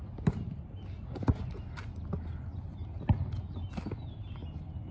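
A basketball bouncing on the court: about six separate thumps at an uneven pace, the loudest a little past halfway.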